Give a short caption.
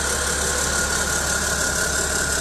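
International DT466E 7.6-litre turbocharged inline-six diesel idling steadily on an engine test stand during a test run, with a steady high whine over the engine.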